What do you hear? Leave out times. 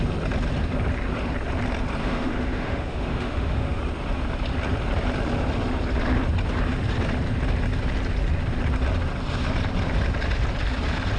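Wind buffeting the rider's camera microphone on a moving mountain bike, over a constant low rumble.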